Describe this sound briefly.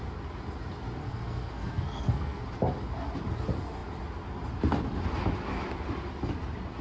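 Tobu Tojo Line electric train running at speed, heard from inside the front car: a steady rumble of wheels on the rails with scattered clacks and knocks from the track.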